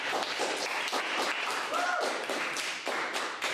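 A small group of classmates applauding, a dense run of hand claps.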